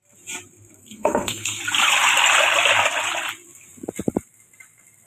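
Liquid pouring steadily into a cooking pot of chicken stock for about two and a half seconds, starting suddenly about a second in. A few quick knocks follow around four seconds in.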